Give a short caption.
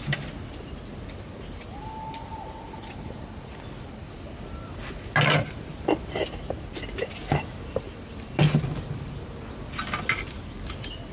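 A steady high-pitched insect trill continues throughout, with scattered light clicks and knocks. Two louder knocks come in the later part.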